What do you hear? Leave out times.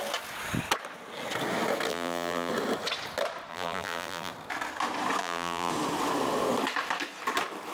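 Skateboard wheels rolling on concrete, broken by a series of sharp clacks from the board popping and landing in street tricks.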